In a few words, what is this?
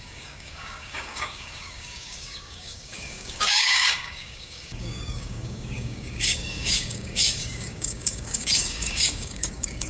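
cockatoo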